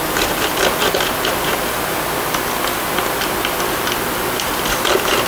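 Small screwdriver working the screws of a stacked acrylic macropad case: faint, scattered light ticks and clicks of metal on screw and plastic, with a few louder clicks about a second in and again near the end.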